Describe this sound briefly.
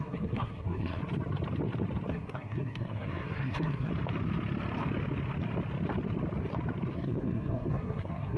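Wind buffeting the microphone: a loud, unpitched low rumble with constant flutter and gusty surges.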